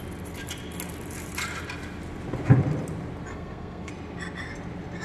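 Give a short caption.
Scattered clicks, snaps and knocks of a semi-automatic carrier-tape taping machine being set up by hand, as tape and reels are handled and parts adjusted, over a steady low hum.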